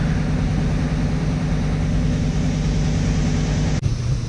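Steady low hum of a running motor, unchanging in pitch, with a brief drop about four seconds in.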